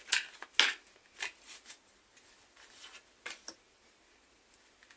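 Tarot cards being handled: soft flicks and rustles as a card is slid off the deck and laid on the table, a series of short quiet clicks, most of them in the first two seconds.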